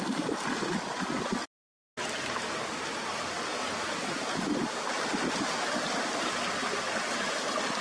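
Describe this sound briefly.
Shallow canal water splashing and gurgling as a tangled clump of branches and trash is pulled out of a clog and a person wades through the water.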